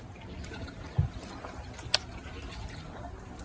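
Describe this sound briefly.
Water trickling and lapping against the hull of a small wooden gondola boat as it moves through the water, over a steady low rumble.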